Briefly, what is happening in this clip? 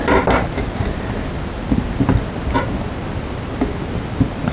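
Long screwdriver working the screws out of an airsoft M4's pistol grip: scattered clicks and light metal clinks.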